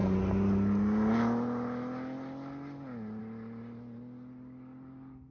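Ford Bronco Raptor's twin-turbo V6 at full throttle, accelerating hard past the microphone. The engine note climbs for about three seconds, drops with an upshift, then fades as the truck drives away, cutting off just before the end.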